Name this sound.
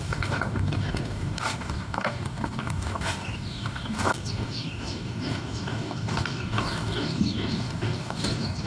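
knife chopping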